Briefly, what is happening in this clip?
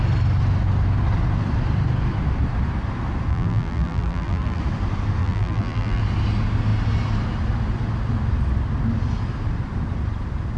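City street traffic: a continuous rumble of passing cars and tyre noise.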